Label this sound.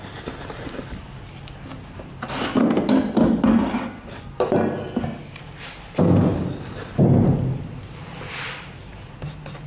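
mixing bowl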